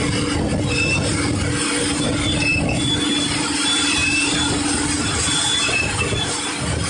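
Self-loading concrete mixer truck discharging gravel from its tipped drum down the chute: a steady rushing pour of stones over the running engine's hum, with brief high-pitched squeaks recurring throughout.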